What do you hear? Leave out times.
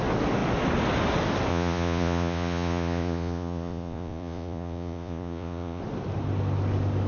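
Sea surf washing up a sandy beach.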